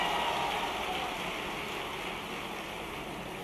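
Large indoor audience applauding, the clapping loudest at the start and slowly dying away.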